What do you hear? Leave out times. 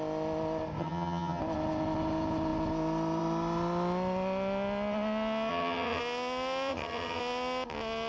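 Triumph Daytona 675's three-cylinder engine through a decatted header and baffle-less Arrow exhaust, ridden hard on a track, its note rising and falling through the corners.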